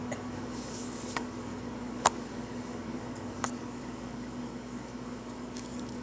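Kitten playing on a hardwood floor: a few light, sharp taps, the loudest about two seconds in, over a steady low hum.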